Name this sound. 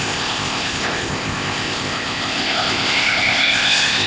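jet engine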